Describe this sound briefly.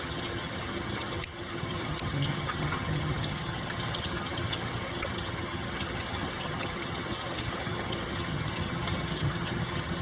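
Steady rain falling.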